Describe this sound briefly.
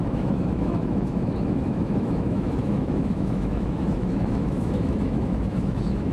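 Cabin noise of an Airbus A320 landing and rolling out along the runway with its spoilers up: a steady low rumble of engines, airflow and wheels.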